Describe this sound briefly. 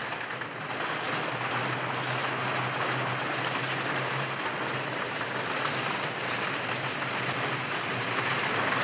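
A column of tanks moving along a street.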